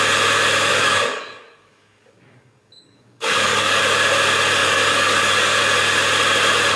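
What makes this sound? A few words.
coffee grinder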